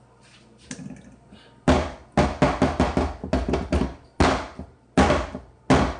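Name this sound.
cake pan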